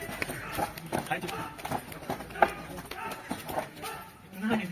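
Irregular footfalls and light knocks as people step along a row of low benches, with a group of men's voices chattering in the background.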